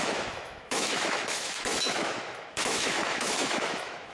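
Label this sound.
gunfire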